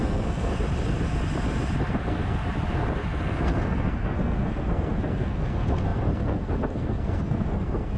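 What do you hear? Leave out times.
Steady wind rushing over the microphone of a road cyclist riding at race speed.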